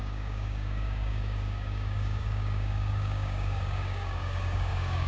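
New Holland 35 hp tractor's diesel engine running steadily under load as it pulls a nine-tine cultivator through the soil, a low even hum that grows a little louder near the end.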